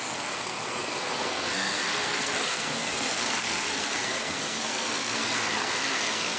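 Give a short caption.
Upright bagless vacuum cleaner running on carpet, its motor giving a steady whine as it sucks up clumps of dust and lint.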